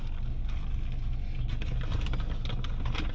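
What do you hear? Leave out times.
Paper bag and sandwich wrappers rustling and crinkling in irregular bursts as they are handled, over a steady low hum.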